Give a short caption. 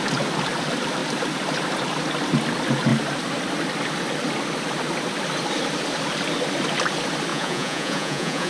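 Shallow stream running over gravel and stones: a steady, even rush of water, with a few faint knocks.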